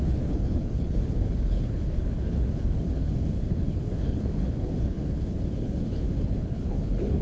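Steady low rumble of wind buffeting an outdoor camera microphone.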